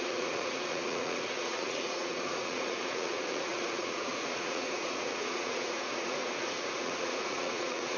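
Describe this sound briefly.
Vacuum cleaner running steadily: a constant rush of air through its hose with a faint even hum.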